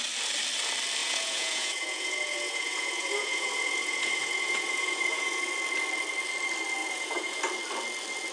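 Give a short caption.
Battery-powered Plarail toy trains running on plastic track.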